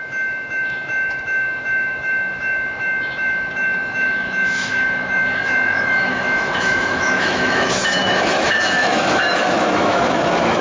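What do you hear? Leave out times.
Level-crossing warning bell ringing in a steady pulsing rhythm as a GO Transit commuter train, led by an MP40PH-3C diesel-electric locomotive, passes over the crossing.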